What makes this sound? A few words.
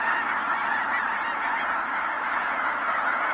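geese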